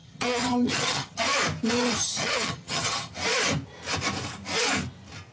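Hand saw being pushed and pulled through caribou meat on a wooden cutting board, about two rasping strokes a second. A few strokes carry a brief squeal.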